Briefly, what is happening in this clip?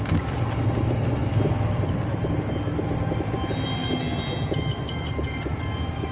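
Caterpillar C13 ACERT diesel engine of a 2009 NABI 416.15 transit bus running, heard from on board, with scattered rattles and clicks from the bus.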